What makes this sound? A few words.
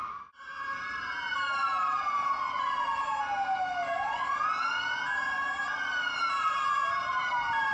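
fire engine siren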